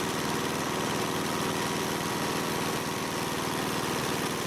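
The engine of a Mobile Dimension portable sawmill running steadily at an even speed, with no change in pace.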